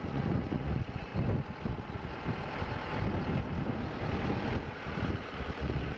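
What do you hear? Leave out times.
Engine and road noise of a moving safari canter, an open-top safari truck, running steadily.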